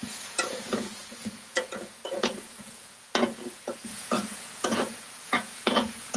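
Metal tongs clicking and scraping on a cast-iron griddle pan as grilled pineapple slices are picked up and turned: a run of irregular sharp clicks and knocks over a faint sizzle from the fruit cooking on the hot pan.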